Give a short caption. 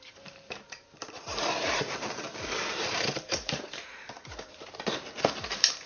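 Cardboard shipping box being opened by hand.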